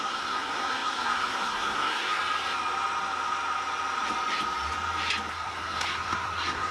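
Citizen L20 CNC Swiss-type screw machine running: a steady high whine over mechanical noise, with several short hissing bursts. A low hum joins about four and a half seconds in.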